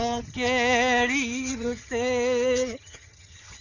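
A voice carrying a slow tune in long, wavering held notes that stops about three seconds in.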